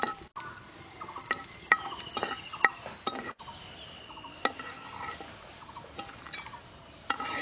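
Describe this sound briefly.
A metal utensil stirring and clinking against a frying pan as dried red chilies are turned in hot oil and lifted out, with sharp irregular knocks and a light sizzle.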